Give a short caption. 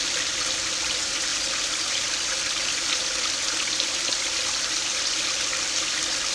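Small stream spilling over a low weir in a thin sheet and splashing steadily into the pool below.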